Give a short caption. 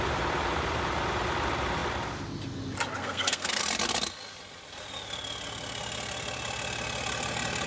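Tractor engine running steadily.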